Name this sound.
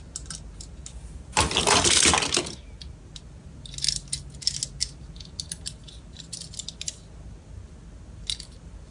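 toy cars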